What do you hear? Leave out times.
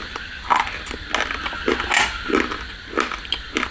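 Close-miked biting and chewing of hard, chalk-like white blocks: an irregular string of sharp, dry crunches and snaps, with softer chewing between them.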